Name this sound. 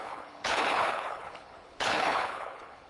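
handgun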